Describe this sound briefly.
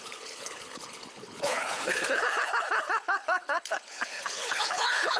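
Pool water splashing and sloshing.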